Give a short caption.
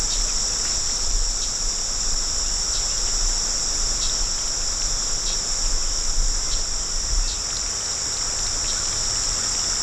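Steady, high-pitched chorus of insects that does not let up, with faint ticks now and then, over a loud low rumble.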